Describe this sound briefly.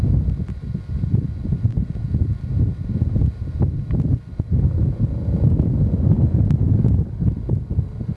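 Wind buffeting the camcorder microphone.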